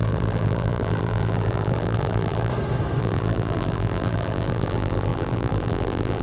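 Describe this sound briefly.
Freight locomotive air horn sounding its grade-crossing signal.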